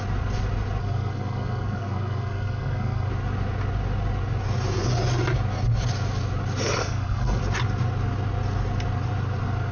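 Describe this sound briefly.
Steady low hum from the recording.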